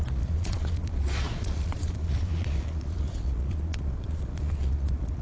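Campfire of damp wood crackling, with sharp pops scattered all through it over a low steady rumble.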